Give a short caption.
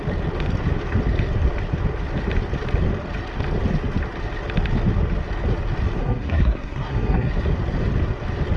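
Wind buffeting the microphone of a camera on a moving bicycle, a steady gusty rumble, with the bike's tyres rolling over the concrete deck beneath it.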